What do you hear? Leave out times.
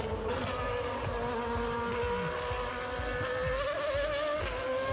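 High-revving racing car engine heard from a distance, its pitch sliding slowly down.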